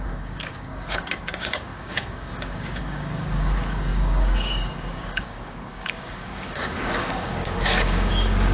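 Steel spoon clinking and scraping against a stainless steel plate while scooping up fried rice, the loudest a pair of sharp clinks about one and a half seconds in, with chewing between scoops.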